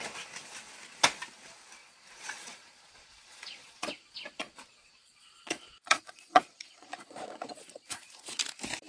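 Dry leaves and broken banana plant debris rustling and crackling as they are handled and stepped on, with a scatter of sharp snaps and knocks, the loudest a little after the middle.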